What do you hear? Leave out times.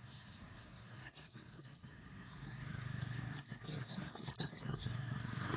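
Caged white-eye (pleci) singing.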